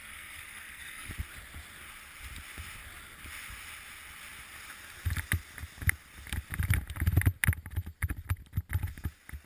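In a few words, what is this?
wind noise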